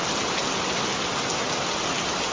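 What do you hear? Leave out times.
Steady heavy rain falling on forest foliage, an even hiss of drops on leaves.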